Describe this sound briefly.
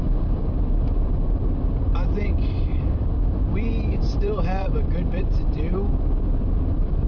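Steady low road rumble and tyre noise inside a moving car.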